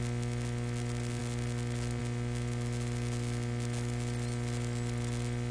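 Steady low electrical hum with a faint hiss, unchanging throughout: mains hum picked up by the recording setup.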